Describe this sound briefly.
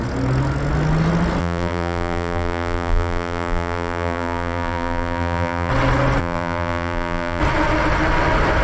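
Lyric Graffiti e-bike's electric drive whining, its pitch rising as the bike speeds up from near a standstill to about 30 mph.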